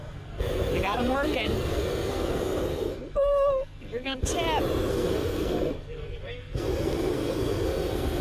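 Hot air balloon propane burner firing in long blasts of steady noise, broken by short pauses about half a second in, near the middle and again about six and a half seconds in, with people's voices heard in the pauses.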